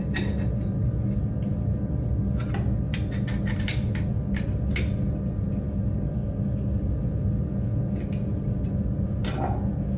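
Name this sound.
metal tools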